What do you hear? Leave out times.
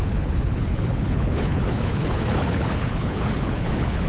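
Steady rush of heavy surf on a rocky shore, with strong wind buffeting the microphone.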